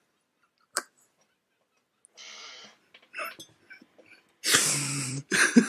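A man holding in laughter: soft breaths and near quiet, then a sudden loud burst of laughter breaking out about four and a half seconds in.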